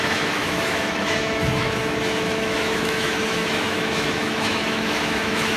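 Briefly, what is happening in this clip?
Horizontal hydraulic waste-paper baler with its chain feed conveyor running: a steady machine hum with a few held pitches over a constant noisy wash.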